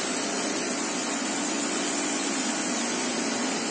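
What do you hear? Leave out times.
High-speed tissue-paper jumbo roll slitting rewinder running steadily at about 800 metres per minute: a continuous machine noise with a strong high hiss over a low hum.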